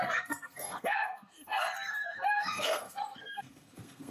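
A dog yipping and whining: a run of short, high-pitched calls, several rising in pitch, ending about three and a half seconds in.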